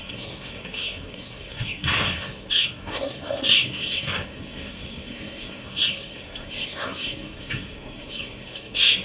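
Small birds chirping: short, high chirps scattered irregularly, about one or two a second, over a faint steady background.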